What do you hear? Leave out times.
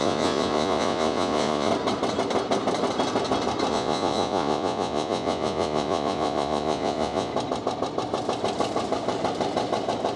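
Hydraulic breaker hammer on a large tracked excavator chiselling concrete: rapid, even hammering blows that keep going without a pause.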